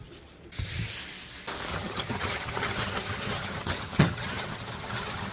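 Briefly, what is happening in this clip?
Thin plastic produce bag crinkling and rustling as a bunch of bok choy is pulled out of it, with a few soft thumps.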